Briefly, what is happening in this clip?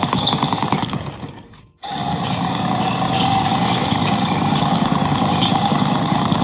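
Toy washing machine's small electric motor spinning the drum with a fast buzzing rattle.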